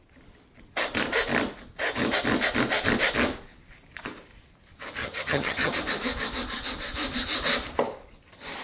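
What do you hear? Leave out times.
Japanese-style pull saw cutting across a small strip of wood in quick, short rasping strokes, in three long runs with pauses and a few knocks between them.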